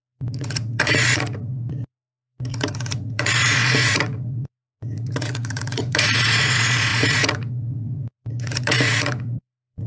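Rotary telephone dial being turned and let go, over and over: a run of clicks, then a brief whirring as the dial spins back, over a steady low hum. There are five such passes, with short silent gaps between them.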